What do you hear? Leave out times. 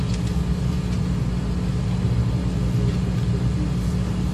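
Steady low hum of room background noise, with a few faint ticks.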